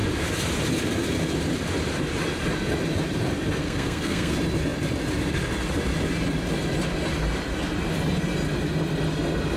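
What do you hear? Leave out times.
CSX freight train's cars, including covered hoppers, rolling past at close range, with steady wheel-on-rail noise.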